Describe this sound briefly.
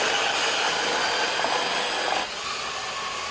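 Whine of a 1/16-scale RC tractor's electric drive motors and gearboxes as it drives and manoeuvres, the level stepping up and down several times.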